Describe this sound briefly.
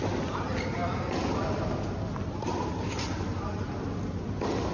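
A tennis rally on a hard indoor court.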